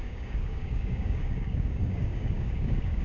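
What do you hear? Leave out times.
Wind buffeting the microphone of a handlebar-mounted camera on a road bike moving at speed, with tyre noise from the road underneath.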